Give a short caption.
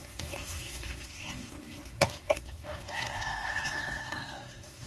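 Puppies eating from a plastic bowl.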